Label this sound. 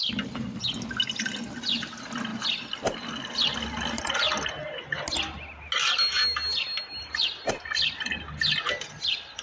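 bird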